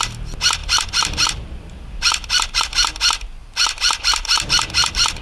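AK-style airsoft rifle firing in rapid bursts, about seven evenly spaced shots a second, each a sharp snap with a brief ring. Four bursts, with short pauses between them.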